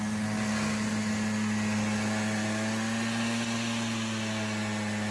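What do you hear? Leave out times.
Vespa-style scooter engine held at full throttle.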